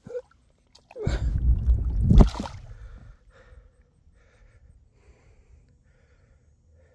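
Largemouth bass let go into shallow lake water: a burst of handling noise and a splash, loudest about two and a half seconds in, after which only faint short repeated sounds remain.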